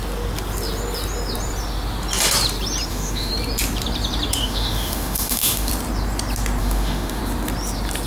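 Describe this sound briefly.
Birds chirping in short repeated trills over a low steady hum.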